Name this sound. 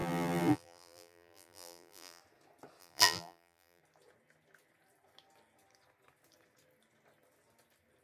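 cooking pot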